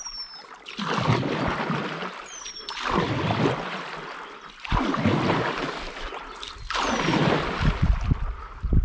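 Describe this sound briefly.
Stand-up paddleboard paddle strokes in river water.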